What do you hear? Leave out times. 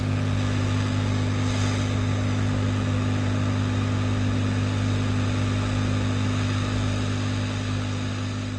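Hot-air rework station blowing steadily with a low fan hum while the laptop's charger chip is reflowed, with two light clicks as tweezers touch the chip.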